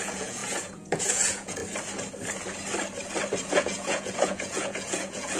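Wire balloon whisk beating a thin, raw rice-flour batter in a plastic bowl: a rapid, steady scraping and swishing, with a brief break about a second in.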